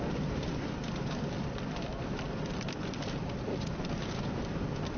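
Raindrops hitting the car's windshield and roof as many short sharp ticks, over the steady low rumble of the car driving slowly.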